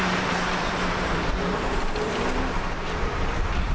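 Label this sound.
train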